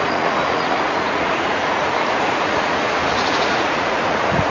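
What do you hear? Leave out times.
Steady rushing outdoor background noise with no clear rhythm, and a few faint, brief high bird chirps.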